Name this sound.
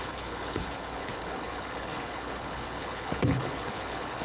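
knocking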